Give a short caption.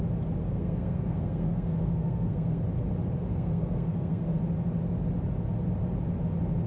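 Airbus A320 cabin noise in flight: the steady low drone of the engines and rushing air, with a strong low hum and a few fainter steady tones above it.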